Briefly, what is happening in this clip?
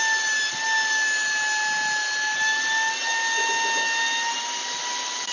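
Maktec MT362 plunge router running and cutting into a wooden slab: a steady high motor whine whose pitch sags and recovers slightly as the bit takes load.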